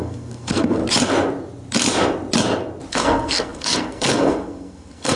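Makita 18 V cordless impact driver driving hex-head metal roofing screws through steel roof sheets, hammering in short bursts, several in a row with brief pauses between them.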